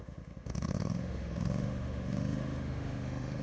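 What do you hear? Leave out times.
Engine of an eight-wheeled amphibious ATV running steadily as it drives through mud and out across a pond.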